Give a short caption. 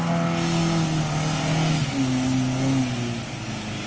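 1994 Toyota pickup truck engine revving hard in repeated surges, its pitch climbing and dropping as it churns through mud, over a steady hiss of tyres and mud.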